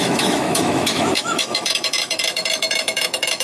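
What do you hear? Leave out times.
Two steel spatulas chopping and striking a large flat tawa griddle as maghaz (brain) masala is minced in oil.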